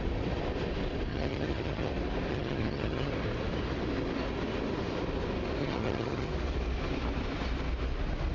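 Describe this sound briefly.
Freight train of tank cars and covered hoppers rolling past: a steady rumble of steel wheels on rail with clickety-clack over the rail joints.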